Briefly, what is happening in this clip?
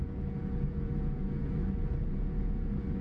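Cabin noise in a Boeing 787-8 taxiing, its Rolls-Royce Trent 1000 engines at low power: a steady hum with a few steady tones over it, unchanging throughout.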